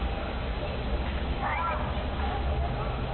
вулиця Незалежності, Костянтинівка, Донецька область, Украина - Дети на улице и звуки автомобиля
Дети играют на улице, мимо проезжает автомобиль
Звук: Boya by-pvm 1000l
Donetska oblast, Ukraine